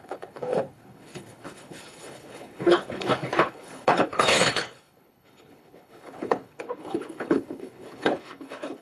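Knocks, clinks and scraping of an old tube radio being handled as it is taken apart: its metal chassis and Bakelite cabinet rubbing and bumping, busiest in the middle of the stretch.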